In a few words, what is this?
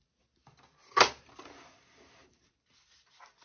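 overlocker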